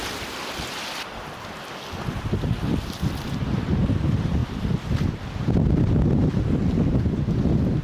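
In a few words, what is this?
wind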